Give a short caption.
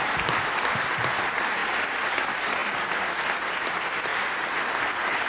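Large seated audience applauding steadily, the clapping of many hands going on without a break.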